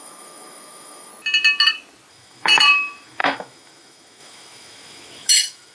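Ceramic dishes and a metal spoon clinking with a bright, ringing sound. A quick run of small clinks comes about a second in, the loudest clink just under two and a half seconds in, another soon after, and a last one about five seconds in.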